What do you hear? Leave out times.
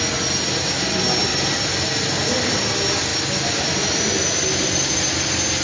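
Steady whirring hiss with a thin high whine from a switched-on fiber laser cutting machine that is not cutting.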